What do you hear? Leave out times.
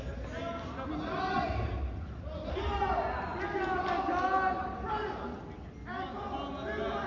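Indistinct voices of several people talking and calling out in a gymnasium, with low dull thuds underneath.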